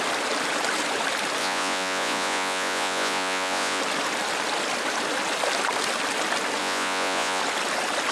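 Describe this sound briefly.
Steady rush of flowing water.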